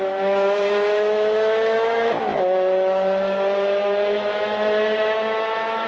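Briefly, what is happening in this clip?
Ferrari F430's V8 with a straight-pipe exhaust, driven hard on track.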